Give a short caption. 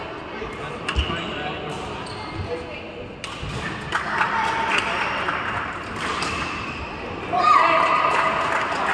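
Background voices of players and spectators in a large indoor badminton hall, with scattered short thuds and knocks of feet and shuttlecock strikes on the courts.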